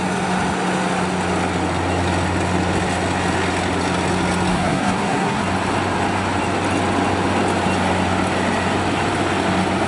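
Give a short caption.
Kubota DC70 rice combine harvester running steadily while cutting and threshing, its four-cylinder Kubota V2403 diesel giving a constant hum under the noise of the machinery.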